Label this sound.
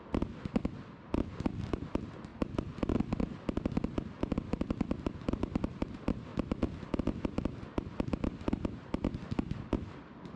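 fireworks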